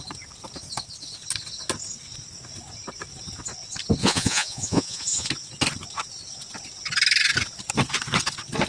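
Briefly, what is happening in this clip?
Scattered light clicks and taps of hands working on an opened induction cooktop: wire connectors pushed onto the control board and handled against the plastic housing.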